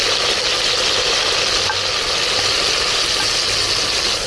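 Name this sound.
frying food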